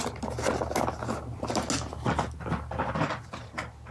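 Packaging being handled: irregular crinkling and rustling with scattered sharp crackles, the loudest snap about one and a half seconds in.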